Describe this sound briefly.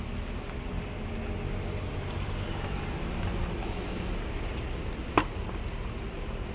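Plastic air filter housing cover of a Perodua Alza being handled and lifted off.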